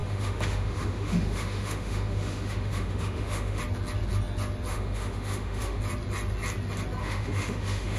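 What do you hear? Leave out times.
Cordless electric hair clipper buzzing steadily while it is worked against the side of the head to cut a fade. A fast, irregular crackle of blades cutting hair runs over the hum.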